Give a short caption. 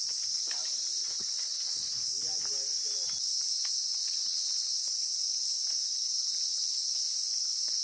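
Insects shrilling steadily in a continuous high-pitched buzz.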